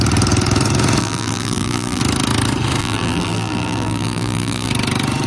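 Royal Enfield Bullet 350's single-cylinder engine running loud and thumping through an open C-bend exhaust pipe with the silencer removed, as the bike is ridden at low speed.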